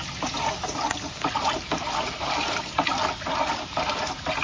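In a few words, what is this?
stirring water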